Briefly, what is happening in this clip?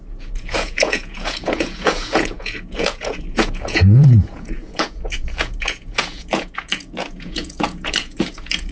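Close-miked crunching and chewing of crispy Honey Combo fried chicken, with many sharp crackles from the coating.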